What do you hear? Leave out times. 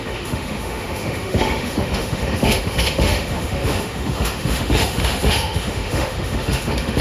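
Hiroshima Electric Railway streetcar running past close by: a low rumble from the car, with its wheels clacking over rail joints and points in a quick, irregular series.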